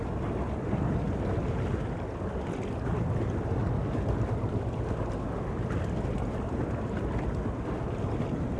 metal tube, sewage water inflow
(SD702, AT BP4025)